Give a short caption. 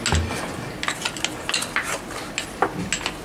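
Light clicks and clinks of a screwdriver and small metal parts being handled while a Makita SDS-Max demolition hammer's barrel assembly is taken apart.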